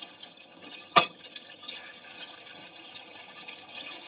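Wooden spatula stirring chunks of beef in thick rendang spice paste around a metal pan: faint scraping and sizzling, with one sharp knock of the spatula against the pan about a second in.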